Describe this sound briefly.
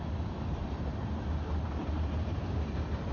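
Covered hoppers and tank cars of a freight train rolling past, a steady rumble of wheels on rails.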